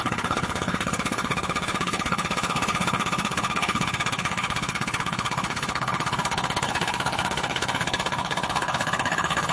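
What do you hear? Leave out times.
Hydraulic breaker hammer on a Case SV300 skid steer pounding into asphalt in a rapid, continuous stream of blows.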